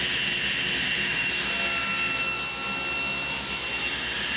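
Table saw running and ripping a 2x4 lengthwise. The blade's steady whine is joined by the hiss of the cut from about a second in until near the end.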